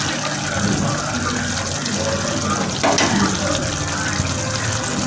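Mustard fish curry simmering in a steel pan: faint bubbling of the gravy over a low steady hum, with one short knock about two and a half seconds in.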